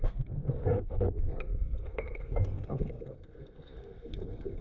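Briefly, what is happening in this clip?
Water sloshing and gurgling around a camera at the surface and just under it, with many scattered sharp clicks and knocks over a low rumble.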